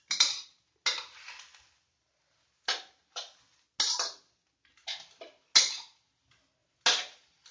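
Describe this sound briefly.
A steel spatula scraping and tossing water spinach around a stainless steel wok during stir-frying.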